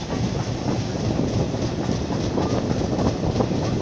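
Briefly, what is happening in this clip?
Steam-hauled heritage train running at speed, heard from an open carriage window.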